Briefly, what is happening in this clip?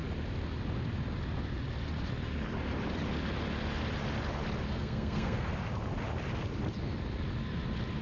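Go-kart engine running at racing speed, its pitch rising and falling with the throttle.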